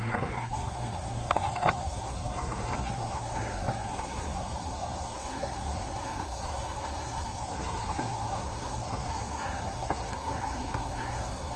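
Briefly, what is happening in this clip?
Steady outdoor ambience: a continuous insect-like drone over a low rumble, with a few faint clicks.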